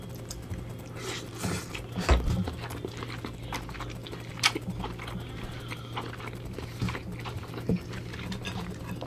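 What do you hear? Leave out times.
Close-up eating sounds: chewing on crab meat.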